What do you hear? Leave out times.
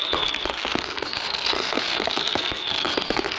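Professional 1.3G display fireworks (aerial shells and cakes) going off in a dense barrage of overlapping bangs and crackles.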